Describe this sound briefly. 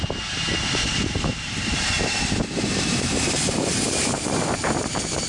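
Jet engines of a Vueling Airbus A320-family airliner at takeoff thrust as it rolls down the runway past the listener.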